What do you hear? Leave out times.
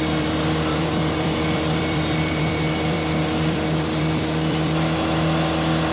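Timberking 2000 band sawmill's engine running steadily at high speed.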